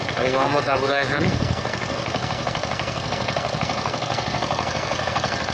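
Two-wheel power tiller's single-cylinder diesel engine running steadily with a rapid, even chugging while it tills wet paddy mud.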